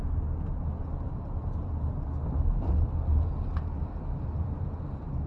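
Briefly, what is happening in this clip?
Steady low rumble of a car driving on a city road, the engine and tyre noise heard from inside the car.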